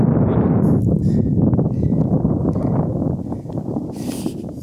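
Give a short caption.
Wind buffeting the camera microphone.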